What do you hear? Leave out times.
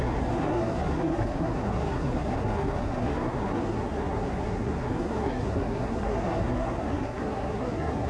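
Hanshin Line express train running through a tunnel, heard from inside the passenger car.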